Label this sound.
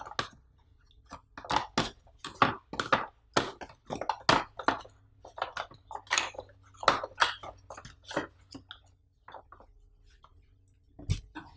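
paper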